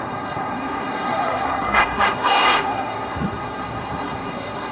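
Steady street traffic noise, with a car horn tooting three times about two seconds in: two short beeps and a slightly longer one.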